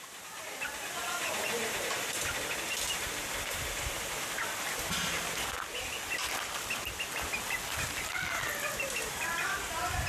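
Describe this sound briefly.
Short chirping bird calls, typical of chickens, over a steady noisy background.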